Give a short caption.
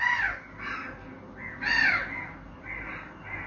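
Pied avocets calling.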